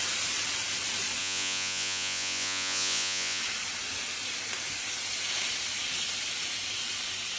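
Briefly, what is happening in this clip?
Muru fish pieces and curry leaves sizzling in coconut oil on a large flat iron griddle (tawa).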